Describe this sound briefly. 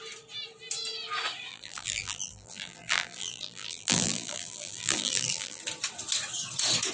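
Caged pet parrots giving short chirps and calls.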